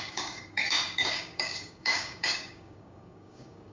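A spoon clinking and scraping against a bowl while scooping out the ricotta and chocolate-chip filling. There is a quick run of clinks, about three a second, that stops about two and a half seconds in.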